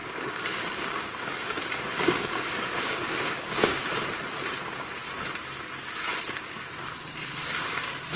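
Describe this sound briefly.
Nylon tent fabric rustling and crumpling, with sharp clicks and snaps of tent poles, as a DOD Kinoko dome tent is taken down.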